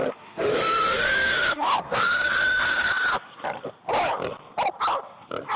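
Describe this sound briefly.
Hog-hunting cur dogs barking and yelping.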